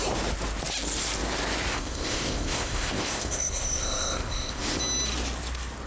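Footsteps in snow, with a sharp click about half a second in. Past the middle, a thin high-pitched beep sounds on and off for a couple of seconds.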